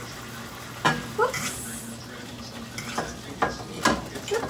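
Utensil clinking and scraping against a frying pan while cooked beef slices are lifted out, over hot oil sizzling steadily. Sharp clinks come about a second in, with a short squeak of scraping, and several more near the end.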